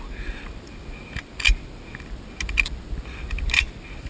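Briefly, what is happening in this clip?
Hi-Point .45 ACP pistol being handled between strings of fire.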